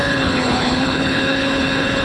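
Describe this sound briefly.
Electric motor and propeller of a Hubsan Spyhawk RC plane whining steadily, heard from the camera mounted on the plane.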